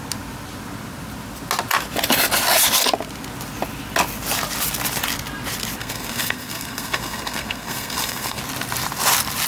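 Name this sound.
plastic packaging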